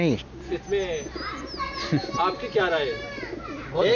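Several men's voices talking over one another, with birds calling in the background.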